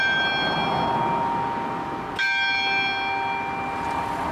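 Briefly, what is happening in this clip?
Town hall clock-tower bell striking the hour of ten.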